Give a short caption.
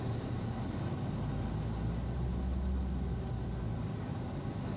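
Train passing close by: a steady rolling rumble and rattle.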